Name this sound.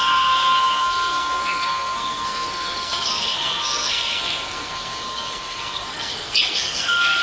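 ambient music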